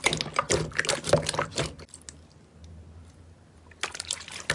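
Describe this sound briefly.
Hands kneading and squeezing slime: wet squelching with rapid sticky pops and clicks.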